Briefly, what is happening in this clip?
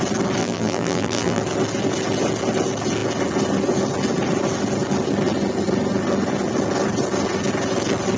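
Steady drone of an aircraft's engines and airflow heard inside the cabin, with a constant low hum under a broad rushing noise.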